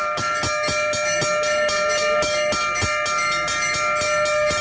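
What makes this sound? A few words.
temple bell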